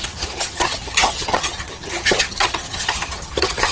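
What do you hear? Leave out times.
Small objects being handled.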